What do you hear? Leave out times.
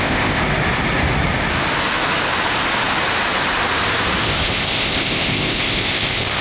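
Outdoor field sound of flooding in a run of short clips: wind buffeting the microphone over rushing water, with cars splashing through standing floodwater.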